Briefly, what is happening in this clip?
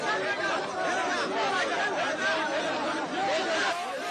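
A large crowd talking and calling out all at once: loud, dense, unbroken babble of many voices.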